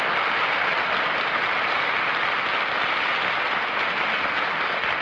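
Studio audience applauding: steady, even clapping that eases off slightly near the end.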